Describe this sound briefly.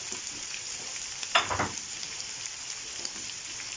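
Food sizzling steadily in a frying pan on a gas stove: diced potatoes, vegetables and pasta.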